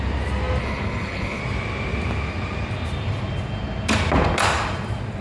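A wooden door fitted with a fingerprint smart lever lock shutting, with two sharp clacks in quick succession about four seconds in as it meets the frame and latches. A steady low hum underneath.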